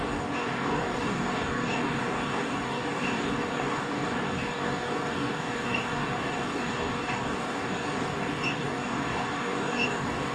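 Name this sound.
induction heater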